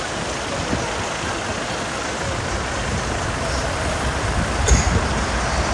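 City street traffic: vehicles passing with a steady low rumble that grows louder toward the end, and a brief thud about four and a half seconds in.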